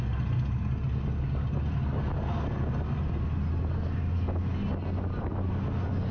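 Go-kart on the track: a steady low motor hum with wind noise on the microphone.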